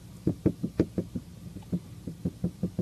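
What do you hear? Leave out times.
Cotton swab blotted again and again on a mixer circuit board.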